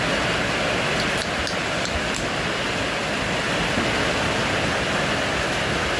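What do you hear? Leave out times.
A steady, even hiss that starts and stops abruptly.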